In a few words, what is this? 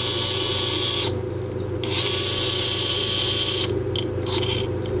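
servo motor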